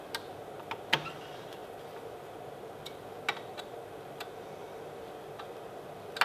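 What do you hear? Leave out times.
Irregular metal clicks and taps from a hex screwdriver and workpiece clamps as a wood board is clamped to a CNC machine's bed.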